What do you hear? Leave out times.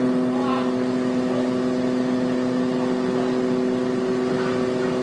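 Ship's horn sounding a long steady blast.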